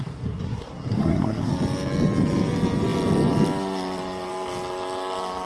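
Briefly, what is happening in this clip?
Petrol engine of a large scale model P-47 Thunderbolt running at high power, a steady engine-and-propeller note through the take-off run and climb.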